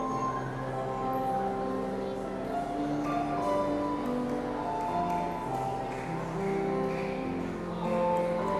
Shopping Aricanduva - Avenida Aricanduva - Jardim Marilia, São Paulo - SP, Brasil - Pianista em uma praça de alimentação
Gravação de um pianista feita na praça de alimentação do Shopping Interlar Aricanduva no dia 06/04/2019 das 19:47 às 19:57.
Gravador: Tascam DR-40
Microfones: Internos do gravador, abertos em 180º
São Paulo - SP, Brazil, 6 April 2019, ~20:00